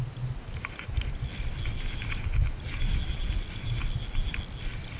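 Okuma Coronado spinning reel being cranked against a taut line, with light clicks and a faint whir from the reel, over a steady low rumble.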